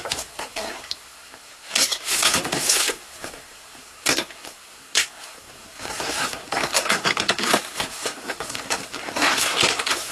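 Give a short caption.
Cardboard packaging handled by hand: flaps rubbing and folding open, with scrapes and light taps coming and going.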